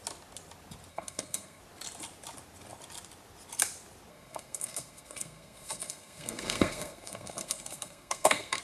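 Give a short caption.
Scattered small plastic clicks and ticks of hands unplugging electrical connectors and moving wiring in a steering wheel hub.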